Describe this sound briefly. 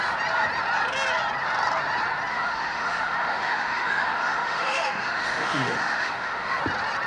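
A huge flock of snow geese calling all at once: a dense, unbroken chorus of overlapping honks.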